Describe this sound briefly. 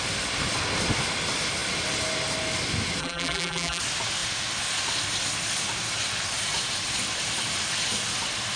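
Steady hiss of steam escaping from standing QJ-class steam locomotives, with a few faint low knocks.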